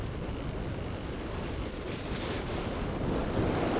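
Steady rushing noise of wind and sea water, even throughout, with no distinct sounds standing out.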